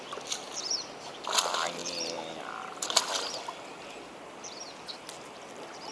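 A hooked tilapia splashing at the pond surface, loudest about three seconds in, over small birds chirping in short, repeated high calls.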